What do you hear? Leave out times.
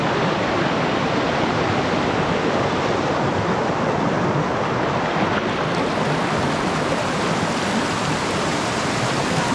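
Waterfall on a river rushing steadily: a constant loud wash of falling, churning water.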